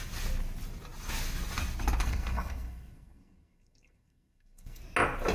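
Hands squishing and rubbing a crumbly mix of maize flour and wet chopped fenugreek leaves against a steel bowl while bringing the dough together. The sound drops out to dead silence for over a second about three seconds in.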